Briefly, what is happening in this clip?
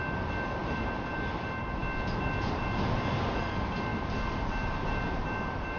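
Freight train of autorack cars rolling past: a steady rumble and rattle of the cars on the rails, with steady high ringing tones held over it.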